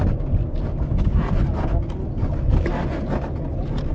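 Wind buffeting the microphone in a small open boat, a heavy low rumble, with a faint steady hum underneath and scattered light clicks and knocks.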